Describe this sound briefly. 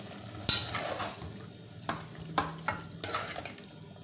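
A spoon stirring chicken mince in tomato sauce in an aluminium saucepan, over a faint sizzle as the sauce cooks down.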